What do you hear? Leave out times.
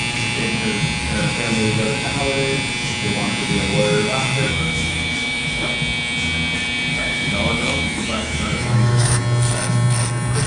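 Cordless hair trimmer buzzing steadily as it trims along a moustache.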